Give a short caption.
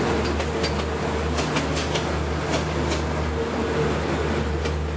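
Passenger coaches of a State Railway of Thailand express train rolling past at speed: a steady rumble and hum with irregular sharp clacks from the wheels running over the rail joints.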